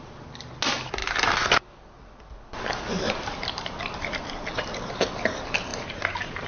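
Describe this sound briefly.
A pit bull-type dog licking and lapping up wet food, a run of quick wet smacking and slurping clicks.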